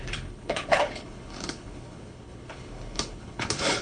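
A sharp click as a small candy container is set down, then scattered light clicks and rustling as a hand rummages inside a tote bag, with a longer rustle near the end.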